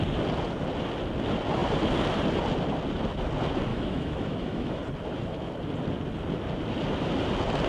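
Wind rushing over the microphone of an FPV model aircraft in gliding flight: a steady rushing noise that briefly flares up twice, once near the start and again near the end.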